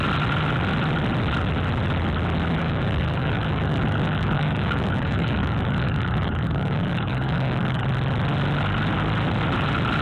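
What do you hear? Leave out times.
Motorcycle riding at speed, heard from on board: its engine running steadily under heavy wind rush over the microphone.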